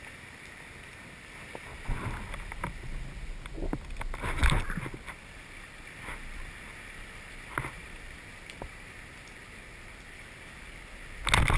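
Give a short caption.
Underwater sound heard through a camera housing on a speargun: a faint steady hiss, broken by a few sharp knocks and clatters from the gun.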